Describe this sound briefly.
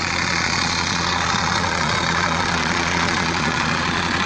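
Massey Ferguson 241 DI tractor's three-cylinder diesel engine running steadily as it pulls a sowing implement through the soil.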